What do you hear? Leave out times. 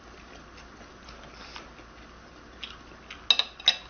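Soft chewing with faint mouth clicks.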